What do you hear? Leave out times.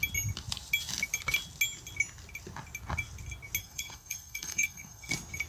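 Goats grazing on dry grass close by, tearing and chewing it in quick, irregular crunches, with a faint high pulsing chirp behind.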